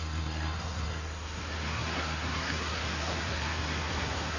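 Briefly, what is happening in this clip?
Insects trilling steadily at a high pitch over a broad, even hiss.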